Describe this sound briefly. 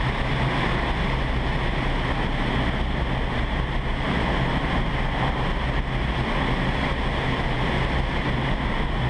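Indoor vertical wind tunnel running: a loud, steady rush of air blowing up through the flight chamber.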